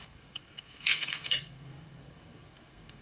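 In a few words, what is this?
desoldering pump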